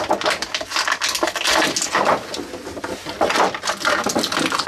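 Plastic toy packaging crackling and clicking as it is worked open by hand, in a dense run of quick sharp crackles.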